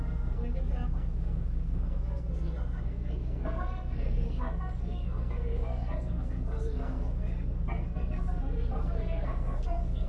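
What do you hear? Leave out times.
A ferry's engine running with a steady low drone, and people's voices talking over it.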